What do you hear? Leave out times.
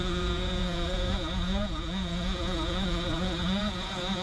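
Enduro motorcycle engine held at high revs.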